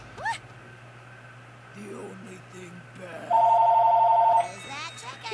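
A loud bell-like ring, two pitches trilling rapidly, lasting about a second midway through, followed near the end by voices.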